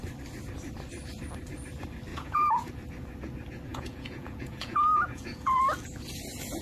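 Newborn puppy squeaking: three short, high whimpers, one about two and a half seconds in and two close together a few seconds later.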